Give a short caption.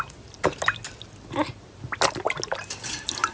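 A dog splashing and slurping with its muzzle in a tub of water as it goes after a floating toy, giving irregular sloshes, drips and small splashes.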